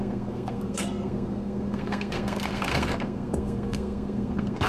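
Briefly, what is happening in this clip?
Plastic zip-top bag rustling and crinkling as marinated quail are handled into it, with irregular sharp clicks and knocks scattered through. A faint steady hum runs underneath.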